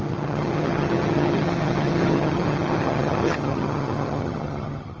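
Steady rushing wind and surf noise with a faint low steady hum, and one brief sharp sound about three and a half seconds in, around the release of a surf-rod cast.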